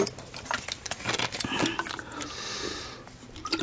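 A person taking a drink of water to ease a dry throat: clicks and clinks of the drinking vessel being handled, a brief soft hiss in the middle, and small mouth and swallowing sounds.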